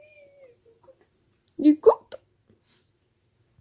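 A puppy vocalizing: a faint, thin whine that rises and falls over the first second, then a short, louder whining yelp that sweeps upward in pitch about two seconds in.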